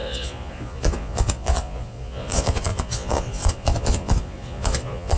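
Keystrokes on a computer keyboard: irregular clicks of a short phrase being typed, sparse at first and coming faster from about half a second in.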